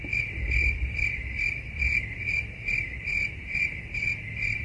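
A cricket chirping in a steady, even rhythm, a little over two chirps a second, all on one high pitch.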